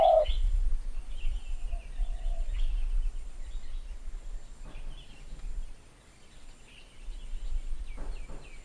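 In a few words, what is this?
dove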